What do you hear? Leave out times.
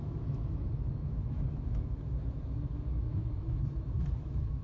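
Low engine and road rumble heard from inside a car's cabin.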